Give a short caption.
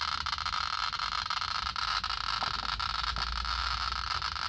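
FH 40 T Geiger counter clicking so fast over pitchblende uranium ore (over 125,000 counts per minute) that the clicks merge into a steady hiss.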